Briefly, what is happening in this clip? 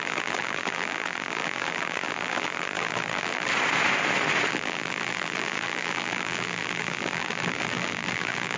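Steady rain falling on wet grass, leaves and floodwater.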